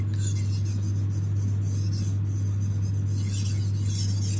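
Knife blade stroked back and forth on an oiled hard white Arkansas stone, a soft repeated scraping of steel on fine natural stone, at the finishing stage of sharpening. A steady low hum runs underneath.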